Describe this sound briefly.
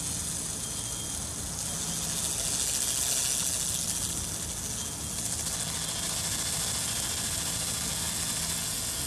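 Handheld laser cleaner ablating rust off a steel wheel rim.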